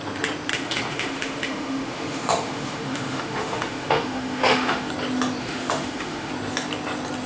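Metal spoon stirring thick batter in a bowl, clinking and scraping against the bowl in a run of irregular clicks, with one louder clink about halfway through. A faint steady hum runs underneath.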